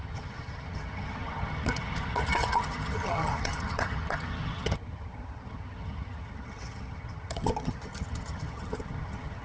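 Thrown wooden kyykkä bats landing on asphalt and knocking into the small wooden kyykkä pins: a quick run of sharp wooden clacks and clatters about one and a half to two and a half seconds in, with a couple more knocks a second later.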